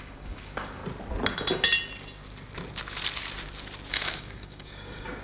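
Small handling noises on an altar: light clinks of a small metal bowl and soft rustling as objects are picked up and set down, a few separate touches with a brief ringing clink a little under two seconds in.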